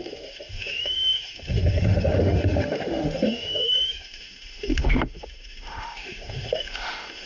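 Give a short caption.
Scuba diver breathing through a regulator underwater.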